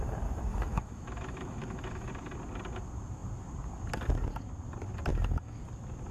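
Steady low rumble of distant road traffic under a continuous high-pitched insect drone, with three brief knocks: one just over half a second in, two in the second half.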